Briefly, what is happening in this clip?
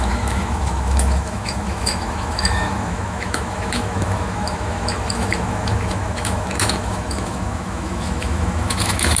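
Cat crunching dry kibble from a metal bowl.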